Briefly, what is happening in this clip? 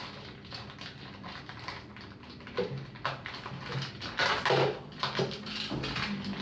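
Clear plastic packaging bags crinkling and rustling as new bicycle tools are unwrapped, with light clicks of the metal tools being handled.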